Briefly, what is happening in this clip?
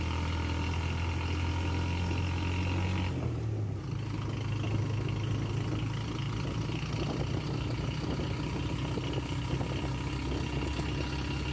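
Motorcycle engine of a motorela, a motorcycle-drawn passenger cab, running steadily under way.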